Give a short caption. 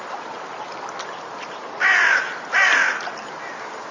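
Beach ambience: a steady wash of waves, with birds calling now and then at irregular intervals.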